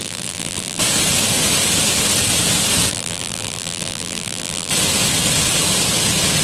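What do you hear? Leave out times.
Bản Giốc waterfall's roar heard up close: a loud, steady rush of falling water that does not change.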